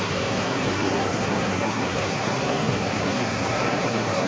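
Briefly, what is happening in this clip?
A 3-ton rotary aluminium melting furnace firing: its burner and air blower run with a steady rushing noise.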